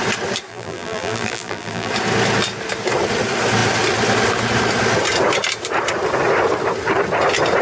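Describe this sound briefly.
Diesel engine of a JSW Nikko BH45 excavator running steadily.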